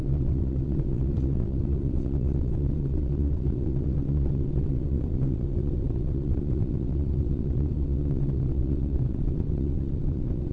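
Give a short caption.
Steady low rumble of engine and airflow noise inside the cabin of an Airbus A320 airliner in flight.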